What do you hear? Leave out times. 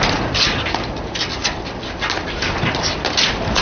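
Platform tennis rally: paddles knocking the ball back and forth.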